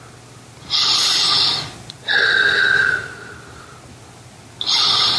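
A woman breathing deeply while holding a plank exercise: four breaths of about a second each, with short quiet gaps between them.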